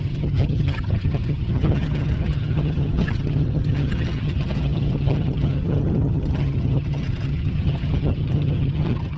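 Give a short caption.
Mountain bike riding fast down a muddy dirt trail: wind rushing over the microphone, tyres rolling over wet dirt, and the bike rattling over bumps.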